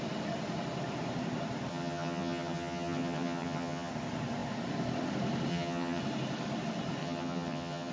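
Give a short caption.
Van's RV-6 light aircraft's piston engine and propeller running steadily from inside the cockpit on final approach to land.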